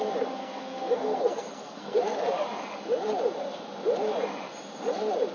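A person breathing heavily, each breath voiced as a short moan that rises and falls in pitch, in a steady rhythm of about one a second.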